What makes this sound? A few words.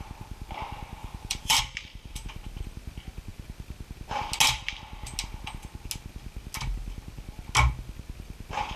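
rifle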